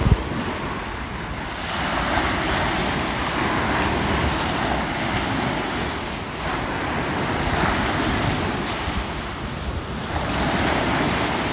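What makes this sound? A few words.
ocean waves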